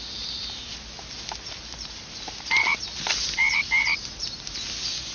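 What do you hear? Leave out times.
Six-month-old baby gumming a plastic teether ring.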